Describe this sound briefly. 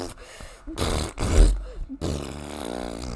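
Puppet-film soundtrack.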